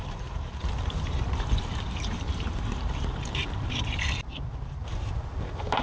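Coolant pouring from a jug into a plastic funnel in the cooling system's filler neck, a steady trickle of liquid that stops suddenly a little past halfway. Near the end come a couple of sharp knocks.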